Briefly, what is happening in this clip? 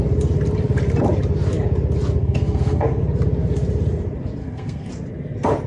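Steady low rumble throughout.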